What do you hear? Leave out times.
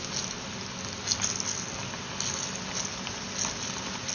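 Pork chops sizzling in hot oil in a wok, with tongs clicking against the pan. After a quieter stretch with a low steady hum, a sudden loud sizzle starts as garlic and jalapeno go into the hot oil, with a spatula scraping and stirring in the wok.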